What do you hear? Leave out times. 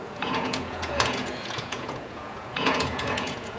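Cylinder-arm leather sewing machine stitching a sneaker's heel lining: the needle mechanism clicks rapidly in a few short bursts.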